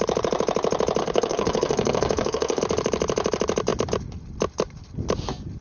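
Planet Eclipse Geo 4 electropneumatic paintball marker firing in ramping mode: a rapid, even string of shots for about four seconds, then a few single shots near the end.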